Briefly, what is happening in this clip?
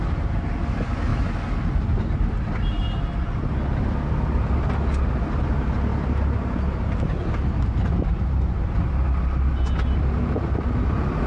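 Engine and road noise of a moving vehicle heard from inside its cabin.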